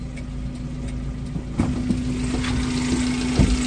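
Suzuki Carry Futura's 1.5 fuel-injected four-cylinder engine idling steadily, coming up louder about halfway through. Its running is smooth, as the seller presents it. Two sharp knocks sound over it, one about halfway and one near the end.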